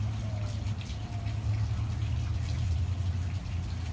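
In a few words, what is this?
background noise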